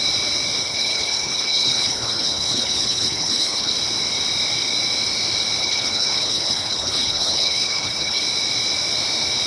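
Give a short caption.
A night chorus of crickets and other insects, trilling steadily at several high pitches.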